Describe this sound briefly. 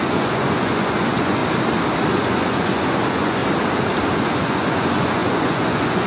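Oak Creek rushing over rocks in small rapids: a steady, even roar of flowing water.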